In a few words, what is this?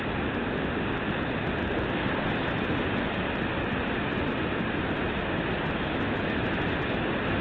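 RC airplane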